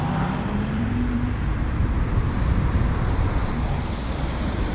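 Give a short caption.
Cars driving around a roundabout and pulling away, among them a Porsche 944 with its four-cylinder engine.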